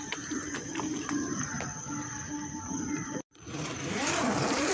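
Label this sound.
tent zipper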